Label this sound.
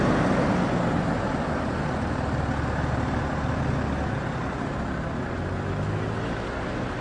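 truck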